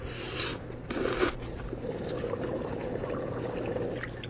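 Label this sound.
liquid pouring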